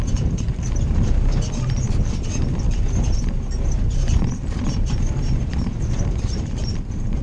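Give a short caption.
Willys CJ-2A jeep driving over rutted dirt, its four-cylinder Go-Devil flathead engine rumbling steadily. Over it the body and suspension rattle and clunk irregularly as the jeep bounces across the track ruts.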